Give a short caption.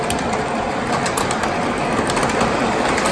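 MTH O-scale R62A subway model train running, its onboard sound system playing subway running noise. A steady rumble with scattered sharp clicks.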